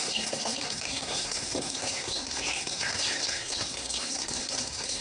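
Water pouring in a thin steady stream from a toy hand pump's spout, splashing into a plastic channel, with a few short bird chirps over it.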